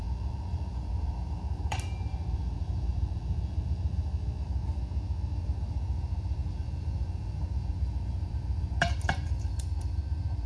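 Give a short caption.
Steady low hum of running electrical equipment, broken by a few light clicks and clinks.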